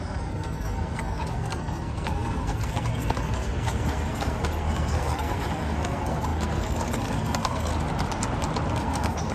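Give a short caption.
A carriage horse's hooves clip-clopping on cobblestones as the horse-drawn carriage comes closer.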